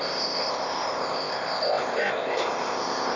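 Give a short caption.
Mumbai suburban local electric train running into the station along the platform.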